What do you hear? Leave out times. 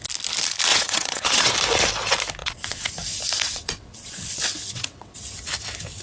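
Hands crinkling and rustling clear plastic photocard sleeves and peeling sticky tape while packing photocards.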